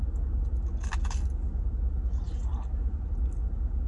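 Steady low rumble of a car heard from inside the cabin, with a few short crunching chews about a second in as a crusted potato corn dog is eaten.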